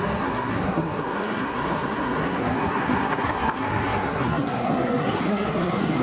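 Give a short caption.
Steady street traffic noise: cars passing close by, the rush swelling and fading as each goes past.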